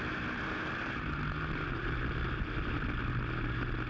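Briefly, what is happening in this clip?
WISSOTA Modified race car's V8 engine running, heard from an onboard camera.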